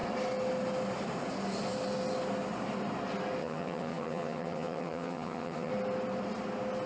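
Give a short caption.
ÖBB Class 1044 electric locomotive running, with a steady electrical hum and a high whine that falls slowly in pitch.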